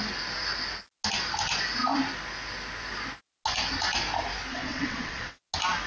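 Computer mouse clicks, in small quick clusters about every two seconds, over a faint hiss. The sound cuts out completely for a moment three times.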